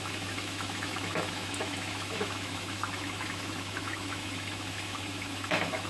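Mutton curry gravy bubbling at a simmer in a pot, with many small pops. A single sharp clink near the end.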